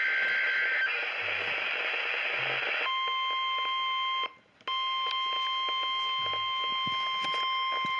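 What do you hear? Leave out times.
Emergency Alert System broadcast through a Reecom NOAA weather alert radio's speaker over static hiss.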